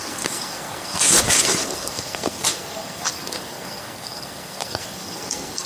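Tall grass rustling against the camera in two loud swishes about a second in, with scattered light ticks of stems and footsteps. Under it runs a faint, steady chirring of insects in the field.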